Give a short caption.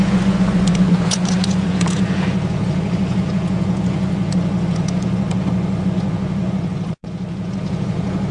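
A Jeep Wrangler's engine running at low speed as it drives through a shallow creek crossing, over a heavy low rumble.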